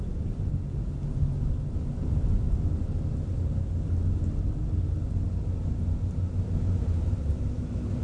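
Thunderstorm: a low, continuous rumble of rolling thunder over rain falling, swelling a little about two and a half seconds in.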